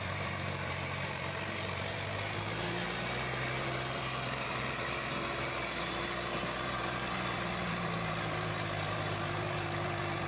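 Swaraj 744 tractor's diesel engine working hard under full load as it pulls a heavily loaded sand trolley, enough to lift its front wheels off the ground. The engine note is steady, shifting slightly in pitch a couple of times.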